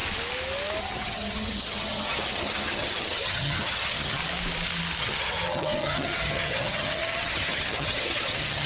Humpback whales off Saint Paul
baleines à bosse au large de saint paul forte houle